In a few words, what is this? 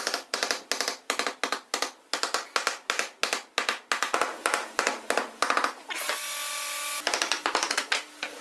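router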